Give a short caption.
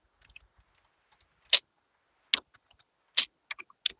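Computer keyboard typing and mouse clicks.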